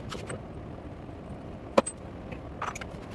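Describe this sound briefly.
Metal lathe work: scattered metallic clicks and clinks of tools and parts at the chuck and tool post over a steady hum.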